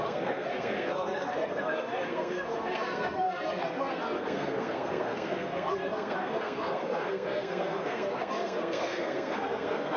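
Steady, indistinct chatter of many people talking at once among the spectators around a pool table, with no single voice standing out.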